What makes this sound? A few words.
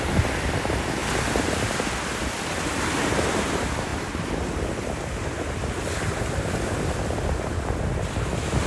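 ocean waves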